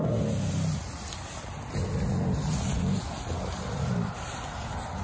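Wolf dogs making low growls in a few short bouts while nosing through fresh hay.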